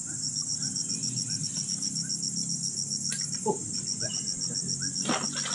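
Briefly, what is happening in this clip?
Insects trilling steadily in a fast, even pulse.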